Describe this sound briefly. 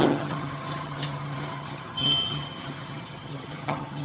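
A plastic spoon stirring and scraping chopped fruit and curd in a plastic bowl.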